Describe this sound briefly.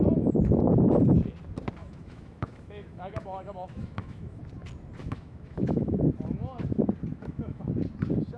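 Basketball bouncing on an outdoor asphalt court, with sharp knocks scattered through and players' voices in the background.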